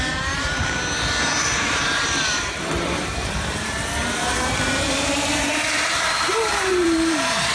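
Electric radio-controlled helicopter, a three-bladed SAB Goblin Urukay, in flight: a steady whine of several pitches that drifts up and down, getting louder in the second half. Near the end a separate tone glides quickly downward.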